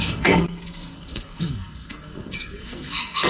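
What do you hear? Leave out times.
Chickens calling.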